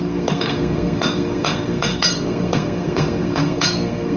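Hand hammer striking welding-hot steel scroll pieces on an anvil to forge-weld them together: about ten blows, a little over two a second, each with a short metallic ring.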